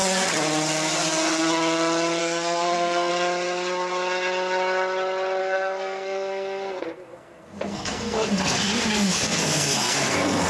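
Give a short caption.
Citroën DS3 rally car engine at full throttle, its pitch climbing and dropping in steps through the gear changes over several passes.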